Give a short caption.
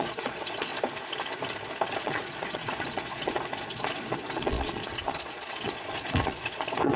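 Sea bream frying in a pan, sizzling steadily, with scattered small clicks and a few louder knocks.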